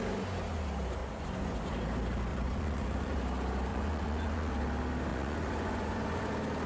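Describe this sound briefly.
1974 Volkswagen Thing's air-cooled 1.6-litre flat-four engine pulling the car away under acceleration.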